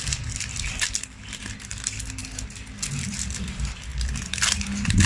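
Trading cards and their crinkly pack wrapper being handled and shuffled: rustling and crinkling throughout, with a louder low bump near the end.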